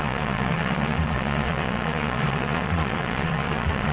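Steady background noise with a low rumble, and a faint click near the end.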